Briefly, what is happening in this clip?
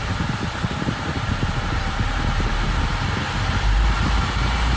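Isuzu NPR Pro's 4,778 cc 4HL1-TC four-cylinder turbo-diesel engine running and being revved, heard from inside the cab.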